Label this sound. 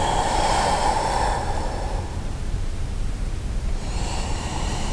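breathing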